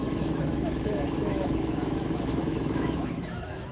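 A steady low mechanical drone with a held hum, which falls away a little after three seconds in, with faint voices in the background.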